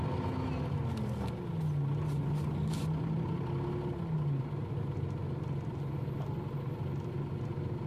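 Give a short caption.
Nissan Diesel KL-UA452MAN city bus running, its diesel engine steady most of the time.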